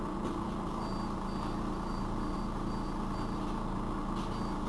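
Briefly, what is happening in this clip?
Iveco Urbanway 12 city bus running with a steady engine drone.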